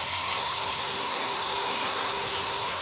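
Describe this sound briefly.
Corded circular saw fitted with a new Diablo 7-1/4-inch 24-tooth framing blade, running at a steady high whine as it cuts through a countertop.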